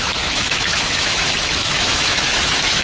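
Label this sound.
stream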